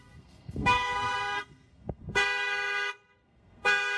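Honda Accord's car alarm sounding through the horn in repeated blasts, about three in a row, each under a second and spaced about a second and a half apart. The alarm was set off by a kick to the tire through its added shock sensor.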